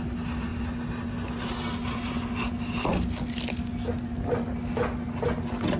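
Handling noise from working a fiberglass part on its mold: one sharp knock about three seconds in, then a few lighter taps and clicks, over a steady low hum.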